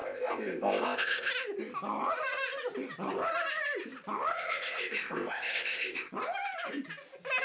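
A small child's belly laughter while being nuzzled and tickled: a run of high-pitched peals of laughter, about one a second.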